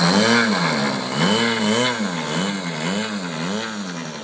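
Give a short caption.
A model aeroplane's motor and propeller running.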